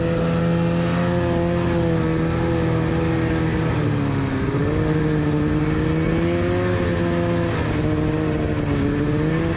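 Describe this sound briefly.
Arctic Cat two-stroke snowmobile engine running under the rider, its pitch rising and falling again and again with the throttle as the sled works along a trail.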